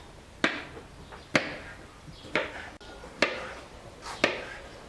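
Kitchen knife chopping green peppers on a cutting board: five sharp knocks of the blade on the board, about one a second.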